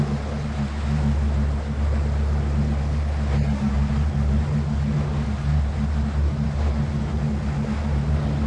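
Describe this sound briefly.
A motorboat's engine running steadily at an even speed, with water rushing and splashing past the hull.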